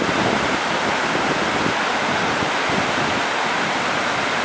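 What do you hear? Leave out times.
Whitewater river rapids rushing steadily.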